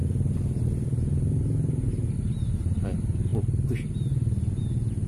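A steady low engine rumble, like a motor vehicle running close by. A few short high chirps sound in the middle.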